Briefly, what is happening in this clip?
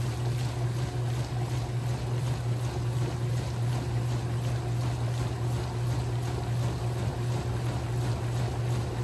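Electrolux Top8 (LE08) top-loading washing machine in its self-clean stage, spinning the tub with water in it. There is a steady motor hum with water swishing.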